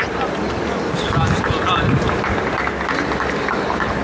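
Football match sound on the pitch: short shouts and calls from players and coaches, with a few short knocks over a steady outdoor background.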